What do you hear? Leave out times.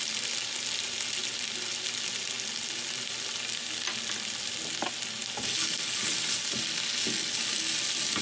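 Julienned raw potatoes sizzling in hot oil in a frying pan while a spatula stirs them, knocking and scraping against the pan.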